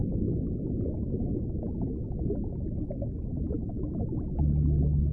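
Bubbling, gurgling water ambience, a steady low wash dotted with small pops. A low steady drone comes in near the end.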